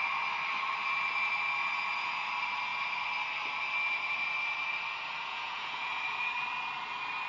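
Model diesel locomotive hauling a train of wagons on its layout track: a steady whirring hum with two held tones, easing slightly as it moves along.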